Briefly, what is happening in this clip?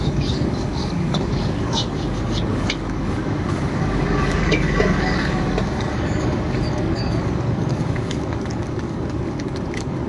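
Street traffic with vehicle horns honking over the steady sizzle of eggs frying in an iron wok on a gas burner, with occasional sharp clinks and scrapes of a steel ladle against the wok.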